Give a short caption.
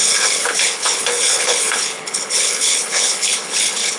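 Horse gram seeds being dry-roasted in an aluminium pan and stirred with a metal spoon: dry seeds rattling, with the spoon scraping and clicking against the pan.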